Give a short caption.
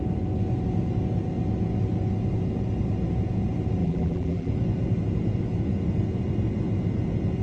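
GE90-115B turbofans of a Boeing 777-300ER in flight, heard inside the cabin at a window seat: a loud, steady low rumble with a few steady hum and whine tones over it.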